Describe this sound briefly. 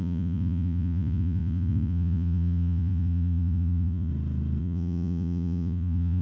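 2021 Triumph Speed Twin 1200's parallel-twin engine running steadily under way through British Customs Turnout exhaust tips.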